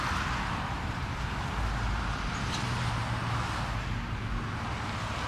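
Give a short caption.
Steady road traffic noise.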